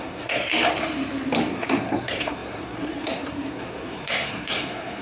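Metal spoon scraping and clinking against the inside of a pressure cooker while raw chicken pieces are stirred, in irregular strokes, with the sharpest knocks about four seconds in.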